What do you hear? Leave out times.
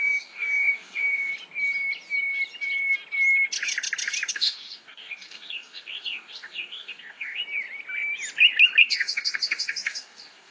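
Common nightingale singing: varied phrases broken by short pauses.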